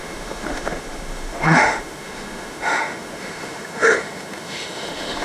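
A man breathing hard, with three sharp exhalations about a second apart, winded from straining against a big fish on the rod. A low steady hiss of wind and river runs underneath.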